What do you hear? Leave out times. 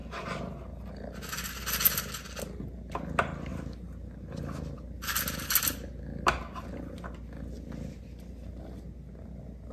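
A kitten purring while its claws scrape and tap at a glossy cabinet door.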